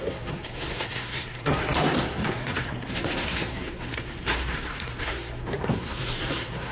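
Golden retriever puppy chewing and mouthing a peeled banana: irregular soft, wet smacking clicks, with a faint steady low hum underneath.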